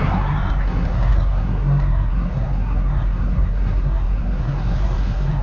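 1975 AMC Hornet's 304 cubic-inch V8 idling steadily, heard from inside the cabin as a low, even drone with no revving. A few faint clicks sound over it.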